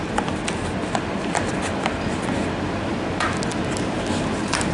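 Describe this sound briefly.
Clear plastic storage case being handled and opened: a few sharp plastic clicks and snaps.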